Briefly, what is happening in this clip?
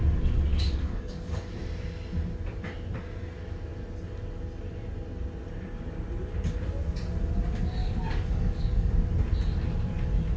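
Double-decker bus heard from inside while it is moving: heavy engine and road rumble with rattles.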